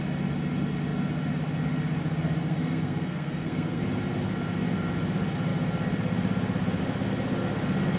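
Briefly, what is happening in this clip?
A Romanian 060-EA (LE 5100 kW) electric locomotive with passenger coaches moving slowly closer, its steady electrical whine giving way to a lower hum that grows louder.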